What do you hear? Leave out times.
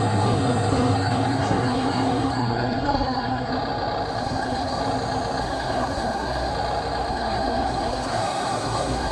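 Huina 1593 RC excavator at work: its sound module plays a steady simulated diesel engine, and its electric motors whine up, hold and die away several times as the arm and bucket swing.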